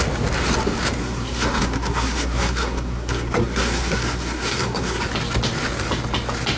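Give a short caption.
Paper towel rubbing and dabbing inside an opened inkjet printer as flooded ink is wiped out, with scattered small clicks and taps on its plastic parts. A low steady hum runs underneath.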